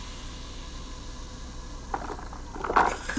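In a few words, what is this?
soda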